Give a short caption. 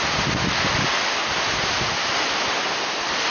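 Steady rushing noise of wind outdoors.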